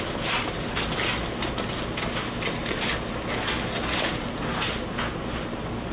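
A hedgehog scrabbling inside a cardboard toilet paper tube, the tube rustling and scraping against a rubber mat in a run of short, irregular scratches.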